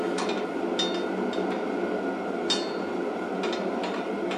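Light metal clinks and taps from a steel trencher blade and its nut being worked onto a lawn edger's spindle by hand, about eight short ringing clicks with one louder clink a little past the middle, over a steady background drone.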